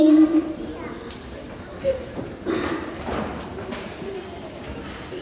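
A young child's amplified voice, the end of a spoken line into a microphone, stopping about half a second in. Then a quiet hall with faint scattered voices and rustling.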